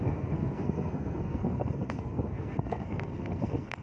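Wind rushing over the microphone over the steady rumble of a moving vehicle on the road, with a couple of sharp clicks or rattles.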